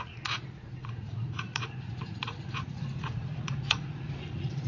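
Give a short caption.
Small metal spatula clicking and scraping against a miniature aluminium wok while stirring garlic, onion and meat.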